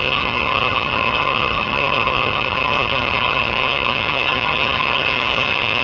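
ESU sound decoder in an HO-scale Walthers Mainline GP9 locomotive model playing its diesel engine sound, running steadily through the model's small onboard speaker, thin and without deep bass.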